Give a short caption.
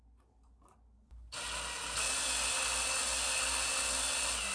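Cordless drill/driver driving screws through a light fixture's mounting plate into a plastic ceiling box.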